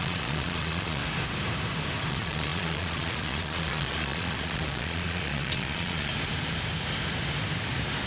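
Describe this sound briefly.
Tohoku Shinkansen Hayabusa train running at speed, heard inside the passenger cabin: a steady low rumble with an even rushing hiss of wheel and air noise.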